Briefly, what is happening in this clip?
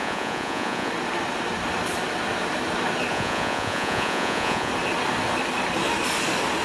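Heavy-haulage truck's diesel engine running steadily as it pulls a vessel-bridge trailer combination past at crawling speed, with a continuous rumble and tyre noise from the many axles on a wet road.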